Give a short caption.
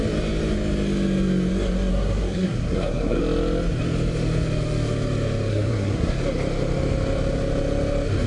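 Honda CBR250RR's 249 cc parallel-twin engine with an SC-Project exhaust, accelerating through the gears.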